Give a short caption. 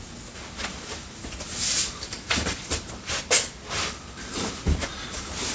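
Clothing rustling as a dress is pulled on and adjusted.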